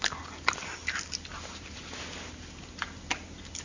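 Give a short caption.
A dog chewing a beef jerky stick: faint, irregular clicks and crunches of its jaws working the meat.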